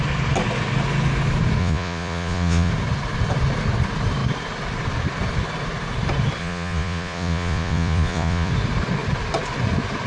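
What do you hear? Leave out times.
A steady low mechanical rumble runs throughout. A few sharp clicks stand out over it as the refrigerator's copper refrigerant tubing at the compressor is cut and worked by hand.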